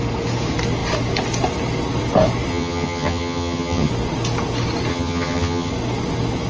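Kitchen handling sounds while a pot of stir-fried vegetables is being seasoned: a few faint light ticks, then a single sharp clunk about two seconds in, over a steady low hum.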